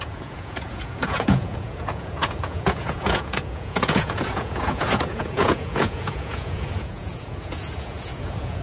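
Hard plastic clicking and knocking, with a bin bag being handled, as a collapsible plastic trash bin is opened out and lined. A rapid series of sharp clicks starts about one and a half seconds in.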